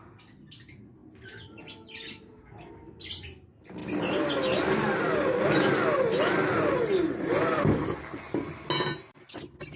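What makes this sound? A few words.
power drill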